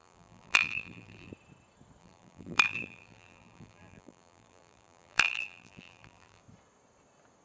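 Aluminum baseball bat hitting pitched balls: three sharp pings about two to two and a half seconds apart, each ringing briefly.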